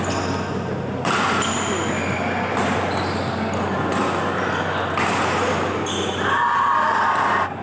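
Badminton rackets striking a shuttlecock during a doubles rally in a large hall: three sharp hits a second or two apart, ringing in the room. Near the end comes a loud shout lasting about a second, the loudest sound here.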